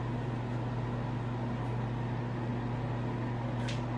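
A steady low mechanical hum with no change in pitch or level.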